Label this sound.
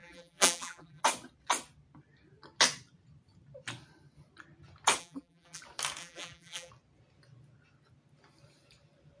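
slurping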